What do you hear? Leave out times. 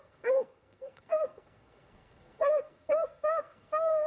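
Beagles giving tongue on a rabbit's trail.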